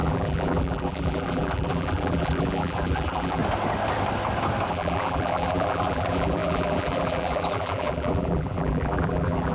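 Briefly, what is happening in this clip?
Komatsu crawler bulldozer's diesel engine running under load as its blade pushes gravel, with its steel tracks clanking and stones crunching.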